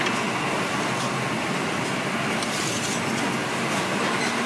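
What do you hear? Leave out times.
Steady loud machinery din of a working bakery, with a faint hum that comes and goes and a few light knocks and clatters.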